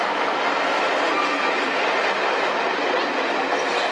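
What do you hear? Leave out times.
A train of passenger coaches rolling steadily past close by, a continuous rumble of wheels on rail with occasional faint clicks as the wheels cross the rail joints.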